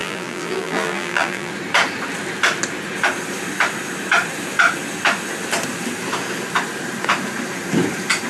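A series of short, sharp ticks at an uneven pace, roughly one or two a second.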